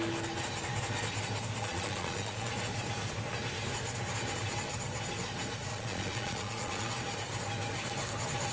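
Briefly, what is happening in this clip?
Faber-Castell Polychromos coloured pencil scratching steadily across sketchbook paper as it shades in colour, over a steady low train rumble.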